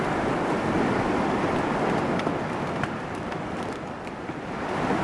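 Fast, turbulent river rapids rushing steadily, with a few faint clicks near the middle.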